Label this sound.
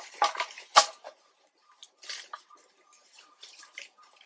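water splashing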